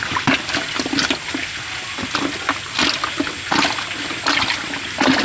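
Live baung catfish thrashing in a plastic bucket of shallow water as they are handled, making several sharp splashes at irregular intervals.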